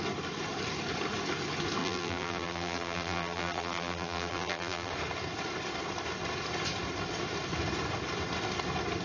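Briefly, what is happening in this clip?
Heavy rain pouring steadily, a thick even hiss of downpour from a thunderstorm.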